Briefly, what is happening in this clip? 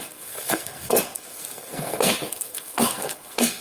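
Hand tool working a pine log.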